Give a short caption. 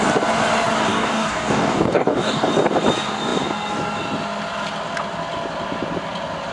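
A long freight train of tank cars rolling past, its wheels clattering steadily over the rail joints.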